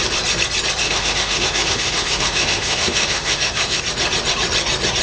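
Handheld whetstone stroked quickly back and forth along the edge of a steel kitchen knife: stone scraping on steel, several even strokes a second, sharpening the blade.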